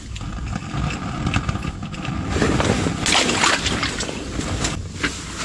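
Water sloshing and splashing in an ice-fishing hole, loudest about two and a half to three and a half seconds in, mixed with a few sharp clicks of handling.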